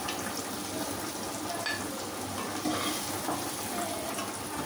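Sliced onions frying in hot oil in a kadai, a steady sizzle, the onions fried reddish-brown. A few light clicks of a spatula against the pan as the onions are stirred and lifted out.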